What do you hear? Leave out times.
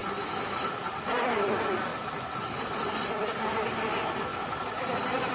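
Insects singing outdoors: a steady, high-pitched, rapidly pulsing chorus.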